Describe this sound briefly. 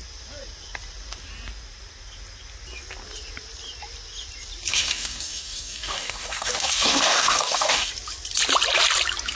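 An insect trills steadily at a high pitch throughout.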